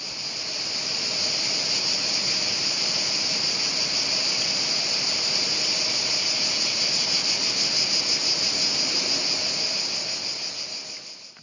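Steady chorus of insects chirping in a dense, high-pitched trill, fading in at the start and fading out shortly before the end.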